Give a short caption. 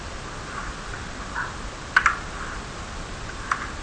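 Computer keyboard keys tapped one at a time over a steady background hiss: a few separate keystrokes.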